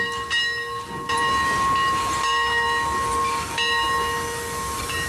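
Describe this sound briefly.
Steam locomotive whistle blowing one long steady chord, with a few sharp clanks over it.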